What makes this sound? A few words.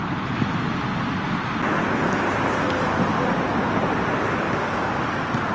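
traffic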